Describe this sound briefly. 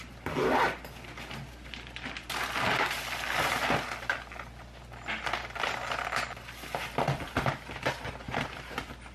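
Plastic bags and paper packaging rustling and crinkling in irregular bursts as groceries are lifted out of a delivery bag and handled.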